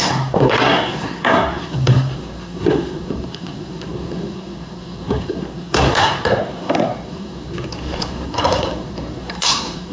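Plastic knocks and clicks from an electric drip coffee maker being handled, its lid pressed down and flipped open, in scattered single strokes with short quiet gaps between.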